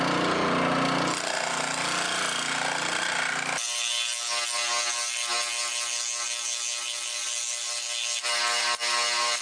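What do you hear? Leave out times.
Delta 15-inch scroll saw running.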